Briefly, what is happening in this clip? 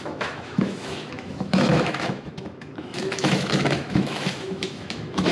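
Cardboard shipping box being opened by hand: flaps pulled back and paper and plastic packing liner rustling and crinkling.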